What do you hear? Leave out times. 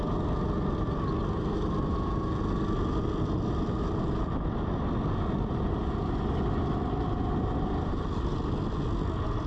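A go-kart's motor running at speed, its pitch rising and falling through the corners, under heavy low wind buffeting.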